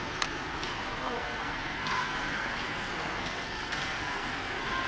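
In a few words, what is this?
room ambience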